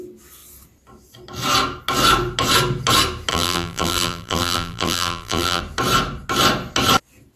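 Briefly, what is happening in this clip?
Hand file worked back and forth over the rusty steel bar of an old screw clamp clamped in a bench vise. Softer scraping comes first.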